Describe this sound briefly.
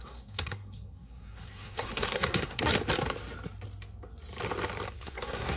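Whole black peppercorns rattling as they are tipped out of an overfilled pepper grinder's clear chamber.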